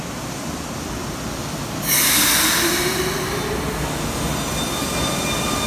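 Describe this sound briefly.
Keikyu New 1000 series electric train pulling out of the station.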